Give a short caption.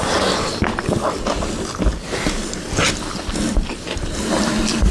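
Chewing and eating sounds of people eating rice and fried curry chicken by hand: scattered short smacks and clicks as food is chewed and fingers pick rice from a metal tray.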